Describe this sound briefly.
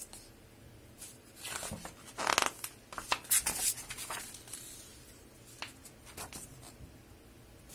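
Pages of a large hardcover book being turned by hand: a string of short paper rustles and swishes, one page after another.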